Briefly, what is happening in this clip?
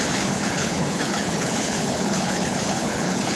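Freight train wagons rolling past at speed: a steady rumble and rattle of steel wheels on the rails, with a few faint, short high wheel squeals.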